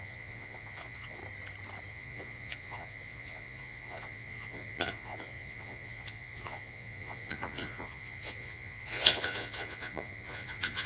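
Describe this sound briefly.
Table eating sounds.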